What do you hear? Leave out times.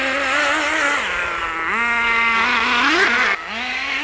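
Small nitro engine of a Redcat Racing RC buggy revving up and down as the buggy is driven hard. Its buzzing pitch keeps rising and falling with the throttle.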